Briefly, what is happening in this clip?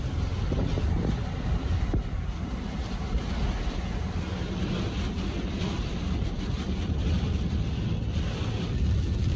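Heavy rain and strong wind beating on a car driving through a severe thunderstorm, heard from inside the cabin: a loud, steady rushing over a deep rumble.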